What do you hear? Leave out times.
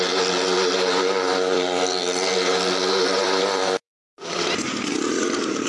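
Motorcycle engine running at a steady speed as the bike circles the wall of a well-of-death drum.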